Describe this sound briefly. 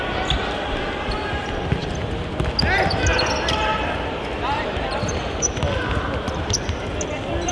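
Indoor football match in a sports hall: the ball is repeatedly kicked and bounces on the hard court floor, with a sharp knock each time. Players and spectators call and shout throughout.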